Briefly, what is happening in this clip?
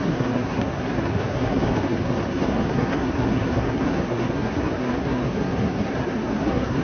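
Heavy thunderstorm rain pouring steadily, an even rushing noise that holds at the same level throughout.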